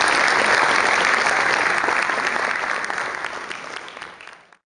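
Audience applauding, a dense patter of clapping that thins and fades over the last couple of seconds, then cuts off suddenly.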